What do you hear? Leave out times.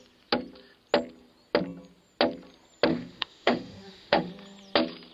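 Broad axe chopping into a pine log during hand hewing.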